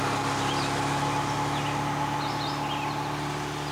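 Car engine running at a steady speed, a constant hum that cuts off suddenly near the end.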